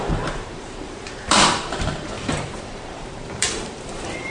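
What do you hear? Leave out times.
Stainless steel plate knocking on a tabletop as it is handled.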